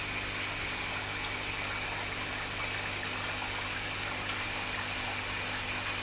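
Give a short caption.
Water gushing and splashing into the tubs of a koi pond's multi-tank filter, over a steady electric hum from the pond filtration pumps.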